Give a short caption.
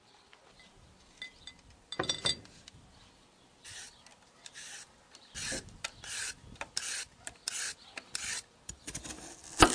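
A chef's knife cutting carrots on a wooden cutting board: irregular knocks of the blade through the vegetable onto the wood, with scraping and rubbing as the pieces and utensils are handled.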